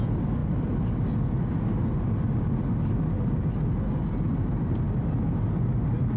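Boeing 737-800 cabin noise on approach: a steady low rumble of airflow and engines heard from inside the cabin, with no change in level.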